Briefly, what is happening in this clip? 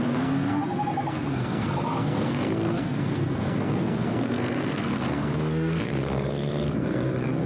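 Supermoto motorcycle engines revving, the pitch climbing and dropping again and again as the bikes accelerate and shift, with more than one engine heard at once.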